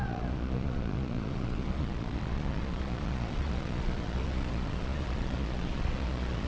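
Niagara's Horseshoe Falls pouring down close by: a steady, loud rushing of falling water, mixed with wind and spray on the microphone.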